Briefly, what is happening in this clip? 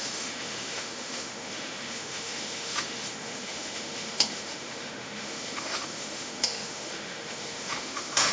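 Glass noodles and scrambled egg stir-frying in a hot wok, with the metal spatula scraping and clinking against the pan now and then.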